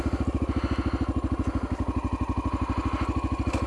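2012 Honda XR650L's air-cooled single-cylinder four-stroke engine idling with an FMF Q4 exhaust, a steady, even beat of about a dozen pulses a second.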